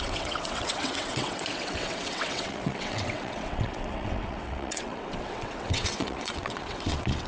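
Steady rush of wind and river water, with a cluster of sharp knocks and rattles in the second half as the landing net holding a walleye is swung aboard and set down on the aluminum boat's deck.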